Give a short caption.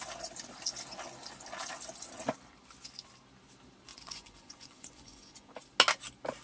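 A plastic water jug and its lid being washed in a stainless steel sink: tap water running.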